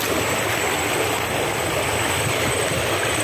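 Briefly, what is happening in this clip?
Shallow river rushing over stones in a steady wash, with a few light clicks of sandalled footsteps on the river cobbles.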